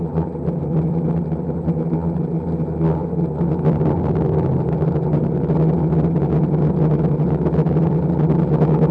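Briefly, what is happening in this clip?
Multirotor octocopter's motors and propellers humming, heard through its onboard camera.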